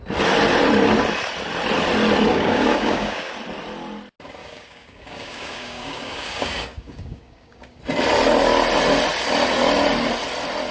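Reciprocating saw cutting a round hole through a plywood subfloor, running in two loud spells of a few seconds each with a quieter stretch between.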